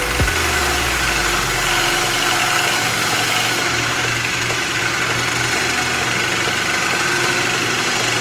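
Belt sander with a linen belt running steadily as a golf club ferrule is turned against it and sanded down flush with the hosel.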